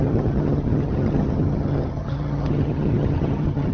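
Wind buffeting a riding microphone as a steady low rumble, over the engine of a Royal Enfield motorcycle being ridden along.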